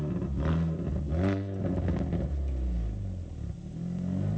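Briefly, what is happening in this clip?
Hyundai i30 N's turbocharged four-cylinder revved again and again through its modified exhaust, the revs climbing and falling back repeatedly, with sharp cracks between some of the revs.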